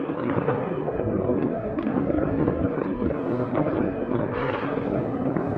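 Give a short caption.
Dense, unbroken din of many fireworks and firecrackers going off at once.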